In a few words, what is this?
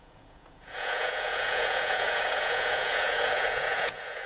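radio receiver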